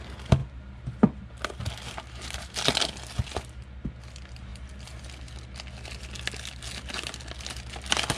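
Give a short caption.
Plastic shrink wrap on a 2019 Donruss football blaster box of trading cards crinkling and tearing as it is handled and unwrapped.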